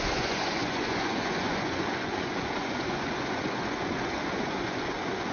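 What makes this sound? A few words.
river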